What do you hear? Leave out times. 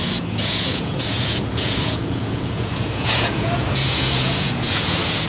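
Gravity-feed paint spray gun hissing with compressed air as paint is sprayed onto a car bumper.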